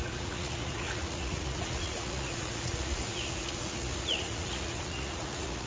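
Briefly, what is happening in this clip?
Steady low hum of the pool's circulation system drawing water through the skimmer, with a constant faint tone.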